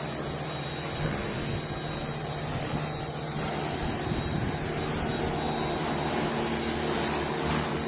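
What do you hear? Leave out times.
Sun Joe electric pressure washer running under load, its motor and pump humming steadily while the water jet hisses against the car's paint and bumper.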